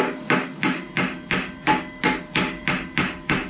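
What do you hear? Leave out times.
A hammer taps a harmonic balancer (crankshaft damper) onto the crankshaft nose of a Jeep 4.0 inline-six to seat it.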